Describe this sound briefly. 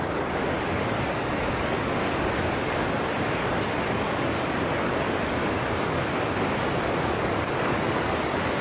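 Ocean surf breaking, a steady unbroken wash of noise.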